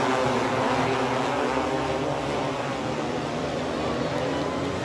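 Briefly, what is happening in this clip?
A pack of winged micro sprint race cars running on a dirt oval, several engines revving up and down together as they circle the track.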